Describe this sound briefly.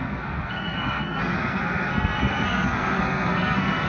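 Diesel engine of a 2002 Mercedes-Benz Unimog U2150L running as the truck manoeuvres.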